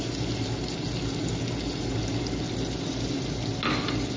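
Butter melting in hot cooking oil in a pot, giving a faint, steady sizzle, with one short knock near the end.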